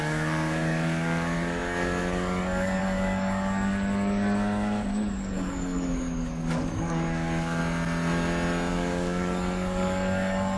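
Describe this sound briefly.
Spec Miata's four-cylinder engine heard from inside the stripped race-car cabin, pulling hard at racing speed.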